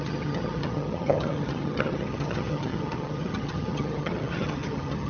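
A light, regular ticking over a low steady hum, with one soft knock about a second in. The thick soap batter pours without an audible sound.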